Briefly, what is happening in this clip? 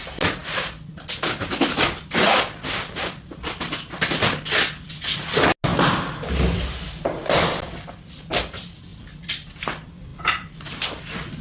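Large flat-pack cardboard box being cut open with a box cutter and unpacked: irregular scraping, rustling and tearing of cardboard, with sharp knocks as the furniture panels inside are slid out and set down.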